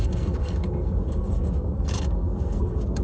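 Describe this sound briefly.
Steady low hum of a parked car's running engine inside the cabin, with the paper wrapper of a fried chicken sandwich crinkling and rustling in short bursts as it is handled and opened.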